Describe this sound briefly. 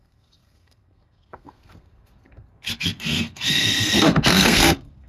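Cordless power driver sinking long HeadLOK structural screws through a steel pull-up bar bracket into 2x4 wood blocking.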